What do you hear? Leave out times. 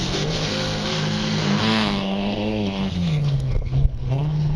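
Rally cars running flat out on a gravel sprint course: engines revving hard, the pitch climbing and dropping again and again through gear changes, with gravel noise under them.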